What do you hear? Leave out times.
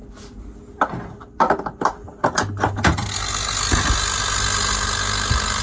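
A salvaged refrigerator compressor, rigged as a vacuum pump: a quick series of sharp clicks.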